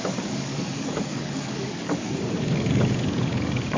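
Storm rain falling steadily over a low rumble, with scattered drops tapping close by every half second or so.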